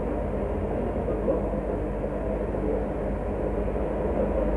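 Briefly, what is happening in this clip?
A steady low mechanical hum and rumble.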